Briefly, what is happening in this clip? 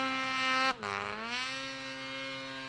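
Snowmobile engine revving hard in repeated surges.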